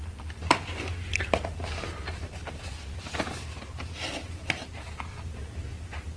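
Small cardboard retail boxes of computer parts being handled: faint scattered taps, scrapes and crinkles as they are turned over and picked up, the sharpest tap about half a second in.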